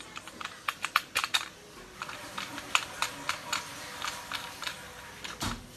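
Light, irregular clicks and taps of a brass model-railway bogie being swivelled and handled by finger on an upturned Kawai model car, with one heavier knock near the end.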